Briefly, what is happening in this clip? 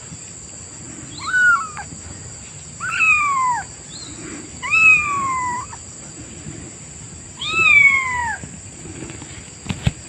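Young kittens mewing.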